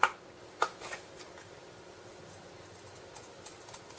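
Scissors snipping through thin cardboard with a taped paper guide: two sharp snips within the first second and a fainter one just after.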